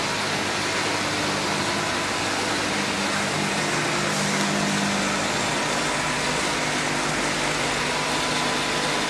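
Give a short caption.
Steady hum and hiss of running aquarium equipment, such as filter pumps and aeration.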